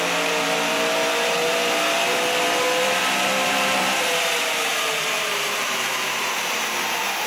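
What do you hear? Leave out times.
BMW E92 M3's V8 through an Arqray exhaust, running in gear on a chassis dyno.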